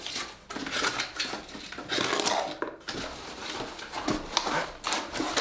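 Cardboard packaging being handled and opened: a box's end flap pulled open and papers inside rustling and crinkling, with irregular light knocks and scrapes of the box on a wooden tabletop.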